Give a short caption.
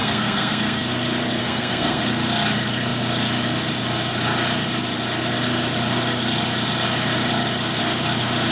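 SEM model 1012 high security disintegrator with its 10 hp motor starting up abruptly and running steadily.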